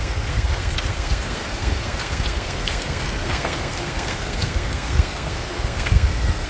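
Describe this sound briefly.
Steady monsoon rain falling on trees and surfaces, with scattered individual drops ticking sharply.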